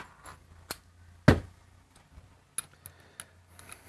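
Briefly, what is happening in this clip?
Clicks and knocks of cordless power tools being handled and swapped between timed runs.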